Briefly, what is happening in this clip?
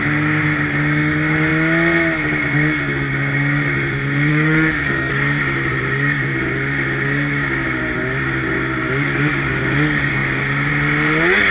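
Snowmobile engine running under way, its pitch wavering with the throttle.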